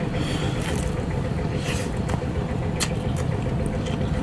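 Eating sounds as crispy fried meat is bitten and torn apart with the teeth: several short crunches, the sharpest about two and a half seconds in, over a steady low rumble.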